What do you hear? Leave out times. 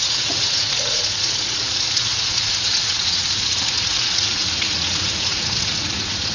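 Chilli-coated pieces of steamed tapioca and curry leaves deep-frying in hot oil in a pan: a steady, even sizzle, as more pieces are dropped into the oil by hand.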